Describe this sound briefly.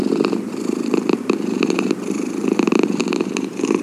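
A domestic cat purring steadily, a fast rhythmic pulsing that runs on without a break.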